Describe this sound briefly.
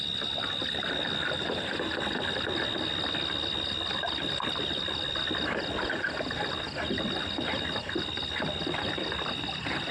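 Water and pesticide mix sloshing and splashing in a plastic sprayer tank, with irregular small knocks from handling the container. A steady high insect trill continues behind.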